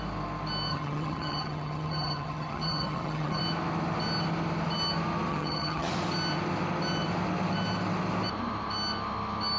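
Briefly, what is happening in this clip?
Vehicle's reversing alarm beeping at a steady, even rhythm over an engine running.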